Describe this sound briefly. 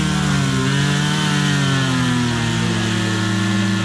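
Portable fire pump's engine running hard at high speed, drawing water from a portable tank.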